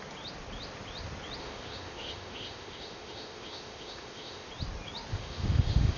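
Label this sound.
bird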